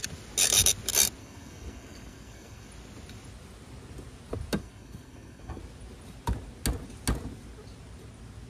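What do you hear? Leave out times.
Small metal clinks, clicks and scrapes as a nut and bolt are handled and fitted to a welded aluminium rack bracket.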